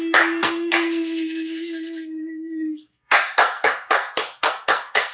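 A person clapping their hands in a quick even rhythm, about three to four claps a second. The first few claps come over a long steady held note that stops about two and a half seconds in; after a brief pause comes a second run of about eight claps.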